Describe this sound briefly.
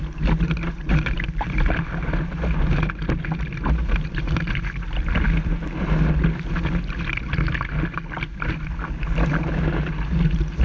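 Kiteboard planing over choppy water: a steady, rumbling rush of water and spray against the board, with wind buffeting the board-mounted action camera.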